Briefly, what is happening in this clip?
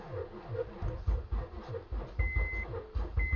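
Honda Civic 1.8's four-cylinder engine cold-started at about −28 °C on a seven-year-old battery.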